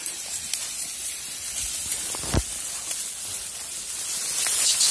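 Rustling of tall grass and reeds as a flock of goats and sheep push through them, with a few soft knocks and one louder thump about two seconds in; the rustling grows louder near the end.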